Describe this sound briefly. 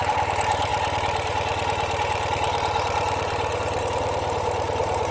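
Ural Sportsman's air-cooled flat-twin engine idling steadily.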